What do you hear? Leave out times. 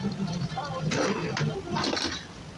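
Die-cast toy cars and hard plastic track parts clicking and clattering against each other in a series of sharp knocks.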